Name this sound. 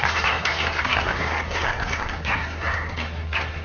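applause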